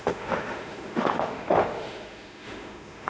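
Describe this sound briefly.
Irregular footsteps on a dirt floor, with scattered light knocks and rustles.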